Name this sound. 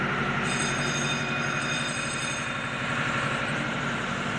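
boat engine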